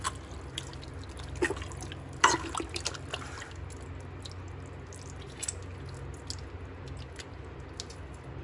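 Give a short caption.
A hand squeezing and stirring wet clay slurry in a plastic bucket.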